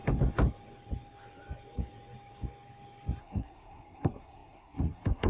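Computer keyboard keystrokes and mouse clicks picked up as sharp low clicks: a quick run of keys at the start, scattered single clicks through the middle, and another quick run near the end, over a steady faint hum.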